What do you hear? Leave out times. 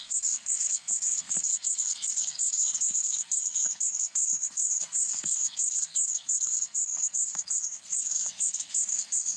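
Nestling birds begging: a continuous, high-pitched, rapidly pulsing chirping that keeps up without a break.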